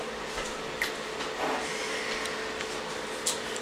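A steady mechanical hum and hiss with a faint steady whine in it, and a few faint light taps.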